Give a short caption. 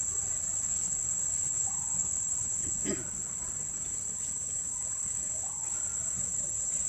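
Steady high-pitched drone of a forest insect chorus, with a few faint short sounds over it.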